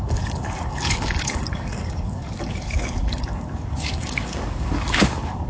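Water dripping and trickling, with one sharp click about five seconds in.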